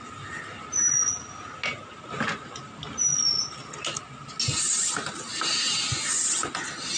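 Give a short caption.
Bicycle hand pump inflating a patched inner tube: some sharp clicks and knocks as the tube and pump are handled.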